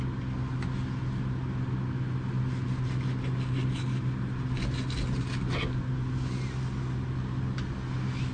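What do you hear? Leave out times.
A steady low mechanical hum, with a few sharp clicks and light scrapes of a knife against a plastic cutting board as a rockfish fillet is skinned.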